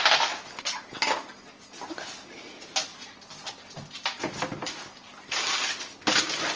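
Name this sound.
plastic wrap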